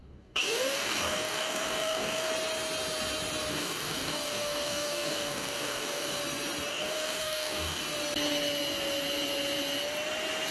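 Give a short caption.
Angle grinder with a cutoff disc cutting a steel knife blank.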